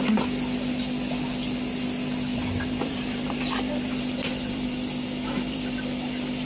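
Steady low background hum with a few light clicks, the sharpest one about four and a half seconds in.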